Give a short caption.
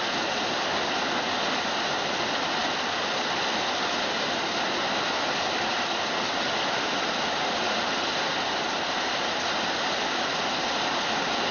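Hard rain falling in a steady hiss.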